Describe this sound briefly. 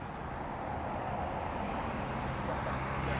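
Road traffic on a city street: vehicles passing one after another in swells.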